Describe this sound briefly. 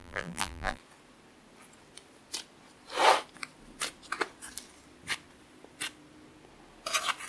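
Fluffy slime being kneaded into kinetic sand: a run of small crackles, clicks and squishes as the sandy slime is pressed and pulled. A low hum sits under the first two-thirds and cuts off suddenly.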